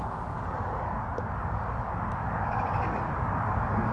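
Steady low background noise after a golf shot, with a faint high-pitched call a little under three seconds in.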